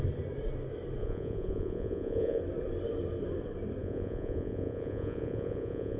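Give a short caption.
Airsoft game heard on a player's camera.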